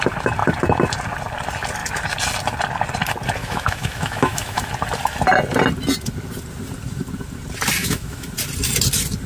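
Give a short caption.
Kitchen clatter while rice porridge is being made.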